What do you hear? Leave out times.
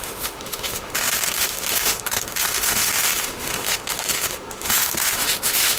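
Thin clear plastic bag crinkling as hands handle and pull at it, in irregular bursts of crackle.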